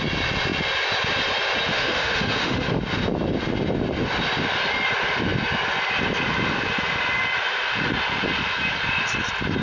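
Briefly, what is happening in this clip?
Bombardier TRAXX electric locomotive hauling a train of ICR passenger coaches going past.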